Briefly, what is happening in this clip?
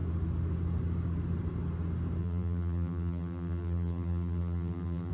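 Cabin noise of a Bombardier Dash 8 Q400 in flight, heard from a window seat inside the cabin. Its two Pratt & Whitney Canada PW150A turboprops and propellers keep up a steady low drone with a constant deep hum, over the rush of the airflow, during the descent.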